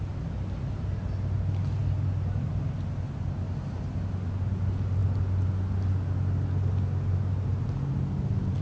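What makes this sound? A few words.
road traffic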